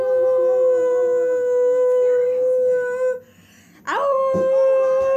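Long wolf-style howls: a steady held call that stops about three and a half seconds in, then after a short break a second howl that swoops up and holds. A second, lower voice slides downward beneath the first howl.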